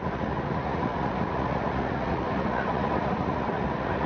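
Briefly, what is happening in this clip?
Steady road noise of a car driving at speed, heard from inside the vehicle: a continuous rumble of tyres and engine with a thin steady whine above it.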